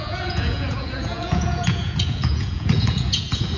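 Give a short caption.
A basketball being dribbled and bouncing on a hardwood gym floor during play, the thuds ringing in the large hall, with players' voices calling out around it.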